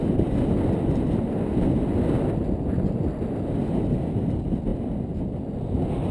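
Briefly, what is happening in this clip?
Wind buffeting the microphone of a camera on a moving road bike: a steady, deep rush of air.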